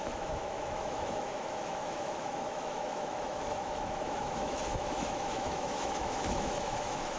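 Whitewater rapids rushing steadily around a kayak, a continuous roar of turbulent river water close to the boat.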